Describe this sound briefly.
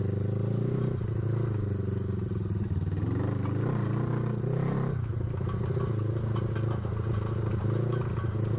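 1974 Honda CB360's parallel-twin engine running as the bike is ridden over rough ground, its pitch rising and falling with the throttle. Without its airbox and air filters the carburetors don't work right, so it won't rev out.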